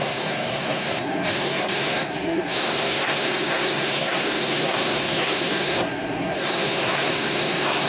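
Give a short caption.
Compressed-air gravity-feed spray gun spraying paint.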